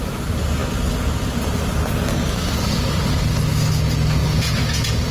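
A motor vehicle's engine rumbling close by, with a steady low hum joining about three seconds in.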